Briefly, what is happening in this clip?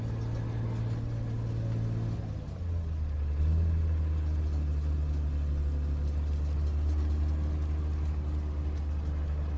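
Engine of a tracked rice combine harvester running steadily as the machine drives.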